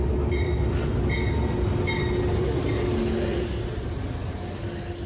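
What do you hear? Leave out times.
Metro-North electric multiple-unit train pulling into the station and braking, its motors winding down in a falling whine.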